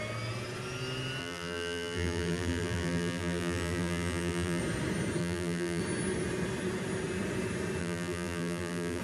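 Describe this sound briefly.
Pratt & Whitney PW206B2 turboshaft (the #1 engine of an Airbus EC135 helicopter) spooling up on its starter.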